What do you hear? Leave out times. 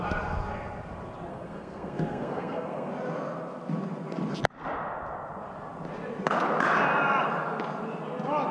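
Occasional sharp knocks of a cricket ball struck with a bat and hitting the floor and nets.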